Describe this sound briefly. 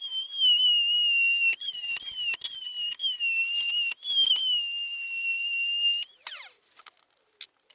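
Corded electric power tool whining at high pitch in three runs with short pauses between them, its pitch wavering as it works; the last run is lower and carries rapid clicking.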